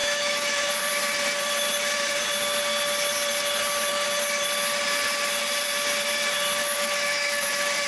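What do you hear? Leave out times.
Dremel rotary tool with a diamond burr grinding stone, a steady high-pitched motor whine.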